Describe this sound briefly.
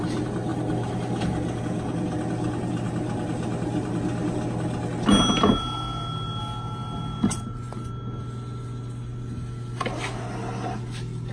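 Electromechanical crane of a 1970s 'Junkyard' coin-op arcade machine.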